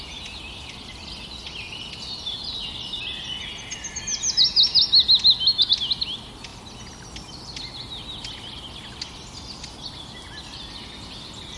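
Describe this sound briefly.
Birds chirping and singing throughout.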